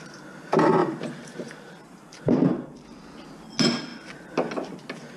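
Metal clanks and knocks from working copper windings out of electric motor stators with a homemade extractor tool: three loud strikes about a second and a half apart, some with a short metallic ring, then a few lighter knocks.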